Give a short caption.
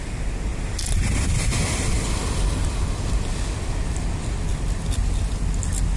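Wind on the microphone over small waves washing onto a sandy shore.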